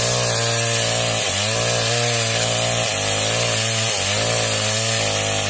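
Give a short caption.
Small Stihl chainsaw running under load as it cuts lengthwise along a log.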